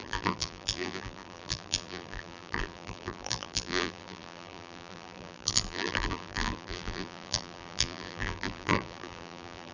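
Computer mouse clicking and its scroll wheel ticking: irregular single clicks and short quick runs of clicks.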